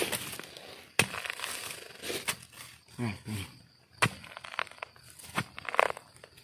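A digging tool chopping and prying into clumpy red soil: a handful of sharp knocks spread a second or so apart, with earth breaking loose.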